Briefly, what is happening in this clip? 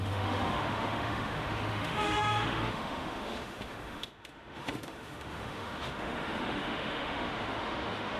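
Road traffic noise from cars on a town street.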